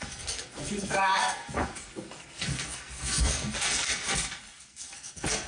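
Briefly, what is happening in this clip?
Indistinct voices with scattered knocks and clunks from handling a newly unpacked French-door refrigerator, its doors and drawers opened and shut.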